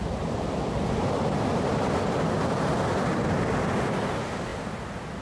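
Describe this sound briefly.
Surf.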